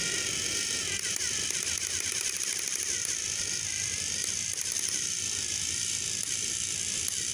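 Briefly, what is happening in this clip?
Battery-powered TrackMaster toy train whirring steadily as its small electric motor and plastic gears drive it along plastic track. The whine wavers up and down in pitch.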